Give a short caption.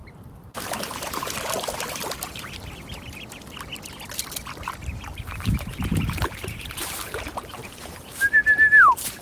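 Indian runner ducklings peeping repeatedly in short high notes, with some water splashing.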